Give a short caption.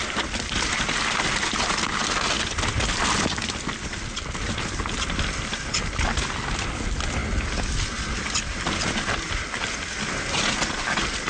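Merida eONE-SIXTY electric mountain bike descending a dirt singletrack: tyres rumbling over dirt, rocks and leaf litter, with frequent clicks and rattles from the bike, and wind buffeting the microphone.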